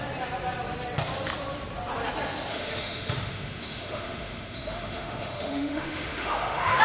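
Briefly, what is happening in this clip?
Volleyball rally on an indoor court: the ball is struck by hands and forearms several times with sharp slaps, and players call out between the hits in an echoing hall.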